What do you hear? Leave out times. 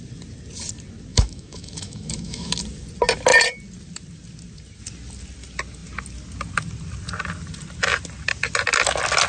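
Steel meat cleaver chopping chicken feet on a wooden cutting board.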